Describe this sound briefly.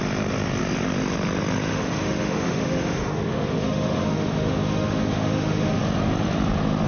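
Propeller-driven jump plane's engine running steadily close by, a constant droning.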